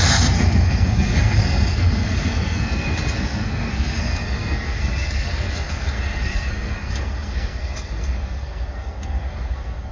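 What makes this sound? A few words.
freight train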